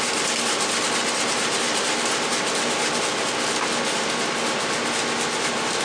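Garlic-and-herb seasoning shaken from a shaker bottle over a bowl of cooked penne pasta: a steady, quiet rasping rattle of granules, made of many fine ticks.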